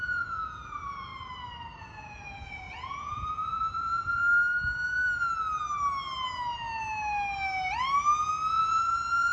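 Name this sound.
siren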